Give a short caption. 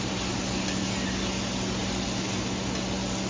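Steady sizzling of mushrooms sautéing in butter and olive oil in a pan, over a steady low hum.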